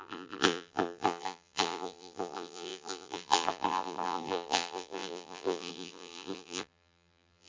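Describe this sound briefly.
Hard plastic clicking and scraping as a BMW E46 instrument cluster is taken apart: a small screwdriver working screws out of the back of the housing, with a run of quick clicks.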